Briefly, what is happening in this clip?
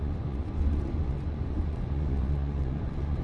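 Volvo B11RT coach heard from inside the cabin while driving: its six-cylinder diesel engine running with the engine note rising and falling in pitch a few times as it pulls through the I-Shift gearbox, over a steady road rumble.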